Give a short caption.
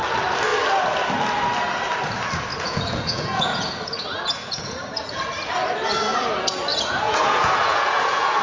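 Live game sound in a gymnasium during a basketball game: the ball bouncing on the hardwood court amid the indistinct voices of players and spectators.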